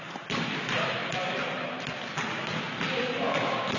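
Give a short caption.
A basketball bouncing on a hardwood gym floor during a pickup game, with repeated sharp knocks from dribbling and play, while players call and shout to each other in the echoing gym.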